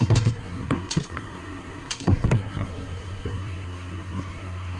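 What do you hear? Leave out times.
Computer keyboard keys clicking in short irregular bursts as coordinates are typed, over a steady low electrical hum.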